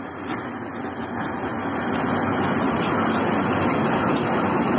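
ChME3E shunting diesel-electric locomotive, with a six-cylinder diesel engine, passing close by at low speed. Its engine runs with a steady rumble and the wheels give a few sharp clicks, growing louder as it draws near.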